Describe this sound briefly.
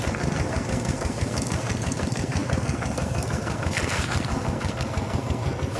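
An engine running steadily at idle, a fast, even low throb.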